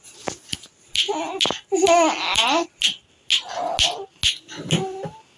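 A two-month-old baby cooing and babbling in several short, high-pitched vocal bursts, with about ten sharp clicks in between.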